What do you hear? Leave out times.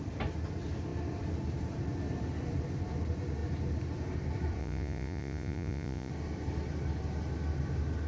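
Steady low rumble of an electric passenger train running along the line, heard from inside the carriage, with a few sharp clicks along the way.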